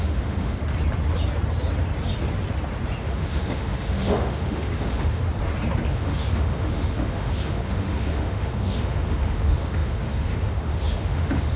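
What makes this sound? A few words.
bird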